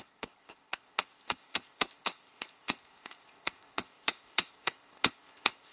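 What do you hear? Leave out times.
A heavy knife blade chopping into a wooden board to rough out a spatula blank.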